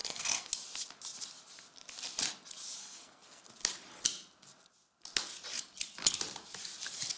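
Utility knife slitting the tape along the seams of a cardboard box in a run of scratchy scraping strokes with sharp clicks, pausing briefly about four and a half seconds in; then the cardboard flaps being pulled open.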